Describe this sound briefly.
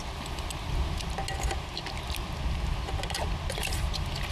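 Scattered light clicks and taps of cooking utensils and pot being handled at a camp stove.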